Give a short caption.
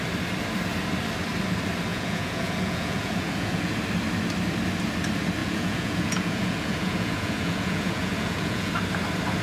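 A fan running with a steady, even hum, with a few faint light ticks.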